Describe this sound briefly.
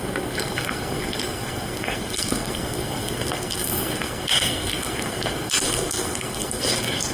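A person chewing and biting into fried chicken close to the microphone, with irregular sharp crunches.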